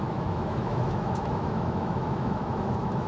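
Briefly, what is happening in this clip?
Cabin sound of a dual-motor Tesla Model 3 Performance under full-throttle acceleration: steady, loud tyre and road noise on a wet road.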